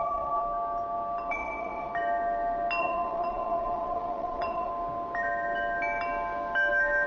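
Chimes ringing: bell-like notes struck at irregular moments, each ringing on and overlapping the next. A brighter cluster of strikes comes near the end.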